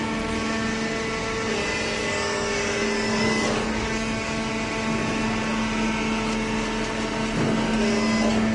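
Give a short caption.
Hydraulic power unit of a waste paper baler running.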